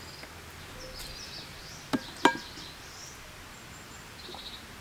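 Two sharp knocks about a third of a second apart, the second with a brief ring, as a cup and a plastic water bottle are handled and set down on a camp table. Faint high chirps sound over quiet outdoor ambience.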